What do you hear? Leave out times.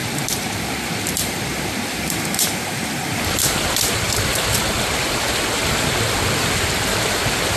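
Dry firewood sticks knocking together as they are set down and handled.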